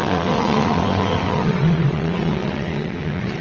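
Roadside traffic: a vehicle engine running steadily with a low hum, over road noise.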